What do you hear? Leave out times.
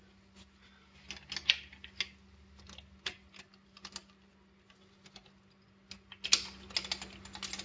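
Irregular light metallic clicks and clinks of small steel parts and tools being handled at a brake caliper, just after the pad retaining pins have been knocked out.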